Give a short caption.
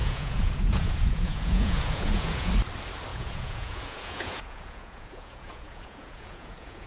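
Wind buffeting the microphone over choppy lake water, with a deep rumble and steady hiss.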